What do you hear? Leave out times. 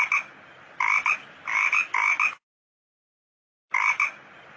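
Toad calls repeating in a loop.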